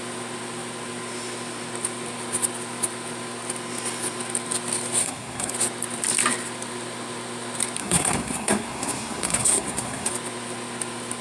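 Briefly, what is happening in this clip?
Soft rustling and small clicks of fingers handling and pressing satin ribbon petals.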